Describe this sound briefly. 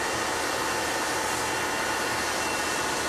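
Diesel-electric freight locomotives creeping to a stop and standing with engines running, a steady machine drone with a whooshing hiss from the cooling fans.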